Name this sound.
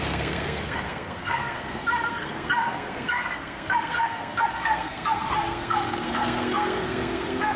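dog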